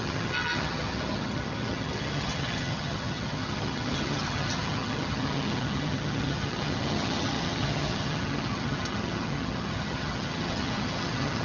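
Steady street traffic noise, vehicle engines running on the road. Two short, high beeps come close together just under half a second in.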